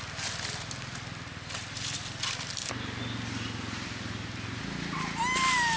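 A long-tailed macaque gives one short coo call, rising then falling in pitch, a little past the middle, followed at once by a sharp click. A steady low hum and faint scattered clicks run underneath.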